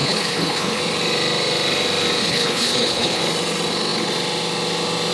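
Bench belt grinder running with a half-round lathe gouge, held in a sharpening jig, ground against the belt. Steady grinding hiss of steel on the abrasive belt over the motor's even hum.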